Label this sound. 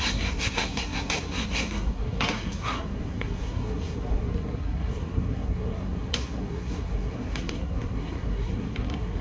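file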